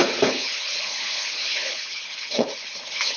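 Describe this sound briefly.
Sliced onions and spices sizzling in oil and a splash of water in a metal kadai, being browned (kosha).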